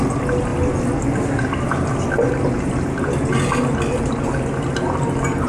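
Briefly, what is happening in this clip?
Thin stream of hot water poured from a gooseneck kettle onto coffee grounds in a V60 pour-over dripper, a soft steady trickle, during the main spiral pour that follows the bloom.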